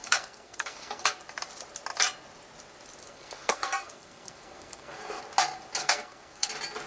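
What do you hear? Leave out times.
Clanks and knocks from a tent-Mark Wood Stove M being fed: its metal door and latch opening and shutting, and split firewood knocking against the firebox as a log is pushed in. The sharp metallic knocks come in clusters, several short runs of them.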